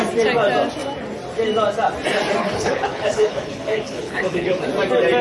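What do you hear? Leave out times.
Many voices talking over one another: crowd chatter with no single clear speaker.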